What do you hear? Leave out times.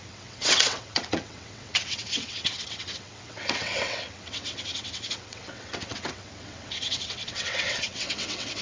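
Paintbrush scrubbing paint onto a paper print in short bouts of scratchy strokes.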